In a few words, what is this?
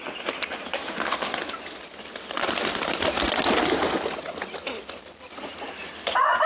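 rooster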